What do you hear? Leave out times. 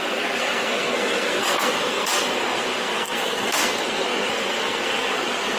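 Baked grits casserole sizzling and bubbling in a glass baking dish in the oven, a steady hiss with small pops.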